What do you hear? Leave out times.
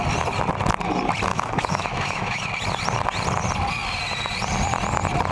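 Onboard sound of an RC touring car racing on a carpet track: the electric motor's high whine rises and falls with speed over a dense low rumble.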